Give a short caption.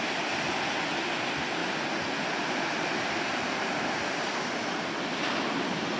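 Ocean surf breaking and washing up onto a sandy beach in a steady rush of noise.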